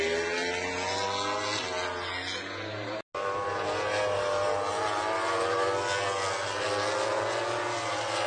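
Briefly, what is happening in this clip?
MotoGP racing motorcycles' four-cylinder engines running at speed on the track, their pitch rising and falling as they accelerate and shift.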